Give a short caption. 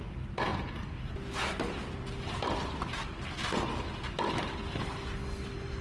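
Tennis rally.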